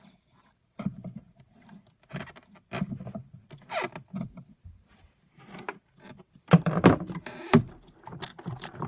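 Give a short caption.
Irregular clicks, knocks and scrapes of a screwdriver and hands prying and lifting batteries inside a PA speaker cabinet, with loose wires and connectors rattling.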